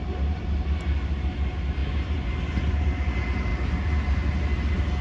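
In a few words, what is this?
freight train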